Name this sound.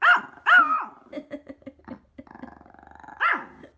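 puppy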